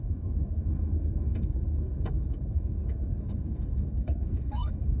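Four-wheel drive running along a gravel road, heard from inside the cab: a steady low rumble of engine and tyres on gravel, with a few sharp clicks.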